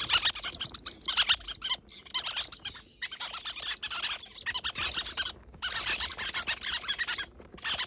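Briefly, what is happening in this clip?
Green-cheeked conure chicks giving harsh, hissy begging calls while being hand-fed.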